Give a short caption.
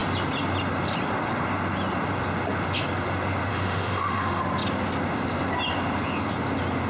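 Outdoor evening ambience: a steady low hum of distant traffic, with small birds giving short, scattered chirps throughout.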